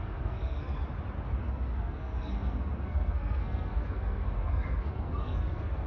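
Outdoor ambience: a steady low rumble with a few faint bird calls scattered through it.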